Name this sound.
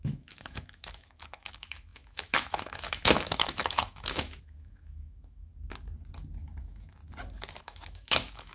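plastic bag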